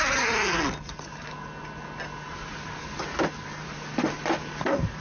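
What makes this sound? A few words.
handling noise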